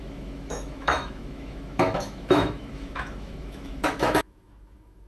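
Dishes and cutlery clinking and clattering as they are handled at a kitchen sink, in several knocks over a few seconds. The sound cuts off suddenly near the end.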